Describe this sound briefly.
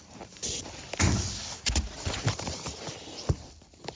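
Rustling and scraping as a phone is handled and moved about under a bed, with several sharp knocks and bumps.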